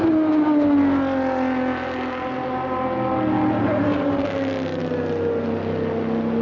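Several race cars' engines running at speed as the cars pass and pull away along the circuit; their engine notes fall steadily in pitch, with more than one car heard at once.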